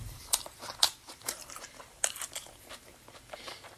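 Close-miked chewing of a mouthful of Whopper Jr. burger, with soft mouth noise near the start and sharp wet clicks about every half second.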